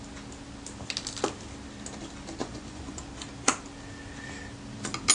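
Small metal parts of a Kodak Retina IIIc leaf shutter clicking and tapping as they are handled and the cam plate is fitted back in place: scattered light clicks, the sharpest about three and a half seconds in and a quick cluster near the end, over a faint steady hum.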